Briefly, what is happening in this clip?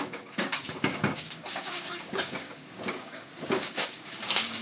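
Repeated metal clanks, knocks and rattles of tools and steel parts as an LS V8 and transmission are worked into the engine bay and the mount studs are coaxed into the subframe.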